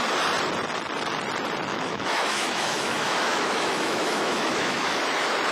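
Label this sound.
wind noise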